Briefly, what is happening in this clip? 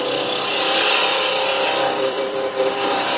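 Heavy scraper cutting into a spinning wooden blank on a wood lathe: a steady, rough scraping hiss over the steady hum of the running lathe.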